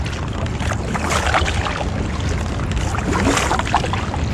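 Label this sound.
kayak paddle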